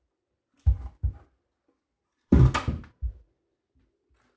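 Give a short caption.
Knocks and scuffs from a plastic bucket of self-leveling underlayment being tipped out and set down on the floor, in two short clusters.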